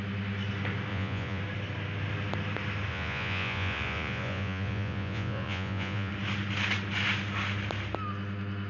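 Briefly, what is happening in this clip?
Steady low mechanical hum, with scattered sharp clicks and rustling as a kitten plays on a plastic sheet with a plastic ball-track tower toy.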